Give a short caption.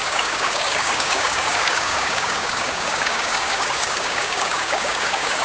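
Gentle stream of water running steadily over rocks, an even, unbroken babble.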